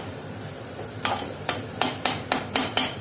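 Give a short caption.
Steel spoon stirring and scraping potato-tomato chaat in a stainless steel kadhai.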